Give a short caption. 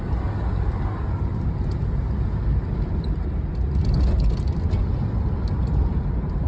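Box Chevy Caprice driving, its engine and road noise heard inside the cabin as a steady low rumble.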